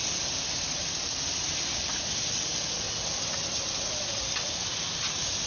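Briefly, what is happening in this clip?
Tri-tip sizzling on a charcoal grill: a steady hiss of fat and juices on the hot grate, broken by occasional sharp pops and crackles.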